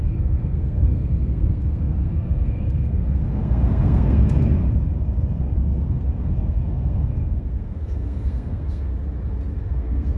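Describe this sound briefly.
Cabin noise of a KTX-Cheongryong high-speed train running at speed.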